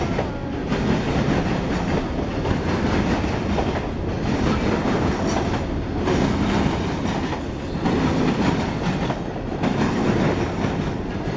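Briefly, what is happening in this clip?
CSX grain train of covered hopper cars rolling past: a steady rumble and clatter of steel wheels on rail.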